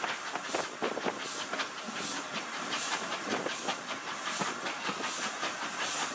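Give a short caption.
Heritage steam locomotive hauling carriages at speed.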